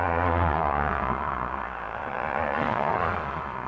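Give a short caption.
Road traffic: cars passing one after another, each swelling to a peak and fading away, about eight pass-bys in all.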